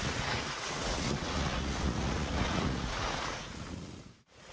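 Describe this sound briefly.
Loud wind rushing and buffeting on the microphone of a camera moving at speed down a ski run.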